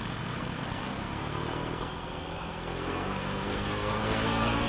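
KTM 390 motorcycle's single-cylinder engine pulling hard under acceleration. Its note climbs steadily in pitch from about two seconds in until near the end.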